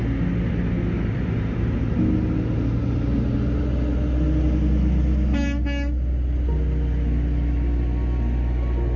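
Diesel engines of semi-truck tractors running as the trucks pass one after another, a steady low drone. About five and a half seconds in, a horn gives two short toots.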